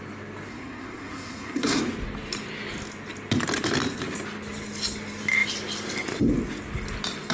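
Christmas tree baubles clinking and knocking against each other as they are put into a cardboard box full of ornaments: a few separate sharp clinks, about a second or two apart.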